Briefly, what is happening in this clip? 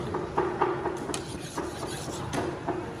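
Large curved fish-cutting knife being sharpened on a flat whetstone.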